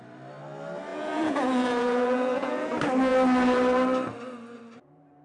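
Racing sports-prototype engine at high revs climbing away, holding a steady high pitch. There is a quick upshift with a crack about halfway through. The sound then fades and cuts off suddenly.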